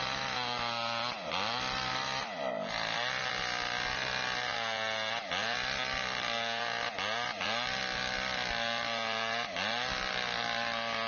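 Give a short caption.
Maestro two-stroke chainsaw at full throttle, rip-cutting a coconut-palm (glugu) log lengthwise.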